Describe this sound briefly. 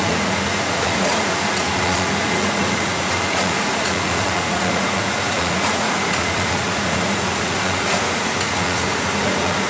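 Automatic liquid pouch packing machine running steadily as it fills and heat-seals PE film pouches: a constant mechanical hum with a regular low pulsing cycle and faint clicks.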